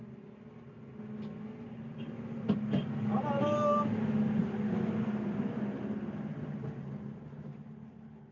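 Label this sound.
vehicle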